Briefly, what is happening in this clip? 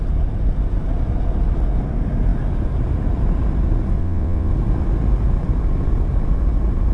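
Honda motorcycle cruising steadily at about 90 km/h, heard through a lavalier mic inside a closed-visor helmet: a loud, unbroken low rumble of wind, engine and road noise.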